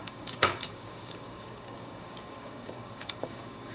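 Small rubber alphabet stamps tapping and clicking as they are dabbed on an ink pad and pressed onto a paper journal page. A few sharp clicks come in the first second, then scattered faint ticks.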